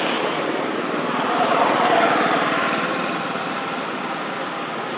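Engine noise of a passing vehicle, swelling to its loudest about two seconds in and then fading.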